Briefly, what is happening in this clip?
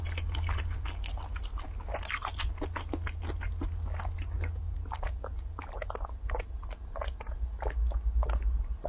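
Close-miked mouth sounds of chewing crunchy fried food: many short crunches and wet clicks.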